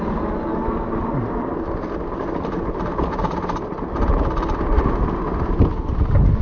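Dirwin Pioneer fat-tire electric bike rolling over a rough dirt trail: a steady clattering rumble of its 26 x 4-inch Kenda tires and rattling bike parts over the bumps. The deep rumble swells from about four seconds in to six and a half seconds in.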